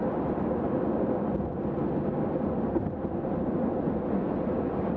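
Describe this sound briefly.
2005 Honda Civic Hybrid driving at highway speed: a steady low rumble of tyre, road and engine noise with a faint steady hum.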